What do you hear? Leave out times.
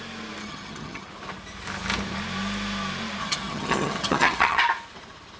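Mazda Miata's four-cylinder engine running in first gear, its drone sagging in pitch and recovering a few times under load, with a few mechanical clunks. The engine is being dragged down because the newly installed clutch is not disengaging with the pedal fully pressed.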